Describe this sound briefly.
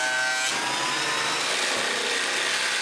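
An electric power tool is cutting wood, taking material off the back of a wooden floor plank with a steady, loud rushing noise.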